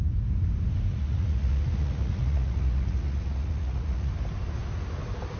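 Low, steady rumble of city street traffic, easing off slightly near the end.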